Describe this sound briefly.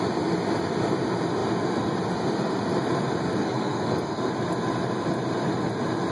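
Steady road and engine noise of a car driving through a traffic circle, heard inside the cabin; an even rumble and hiss that stays level throughout.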